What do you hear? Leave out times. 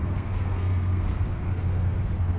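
Steady low rumble of motor traffic.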